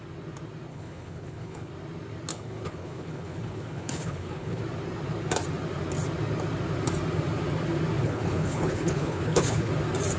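Steel spoon scraping and clinking against a steel pan as sautéed shallots and tomatoes are pushed out into a mixer-grinder jar: several sharp clinks over a steady low hum that grows louder and cuts off suddenly near the end.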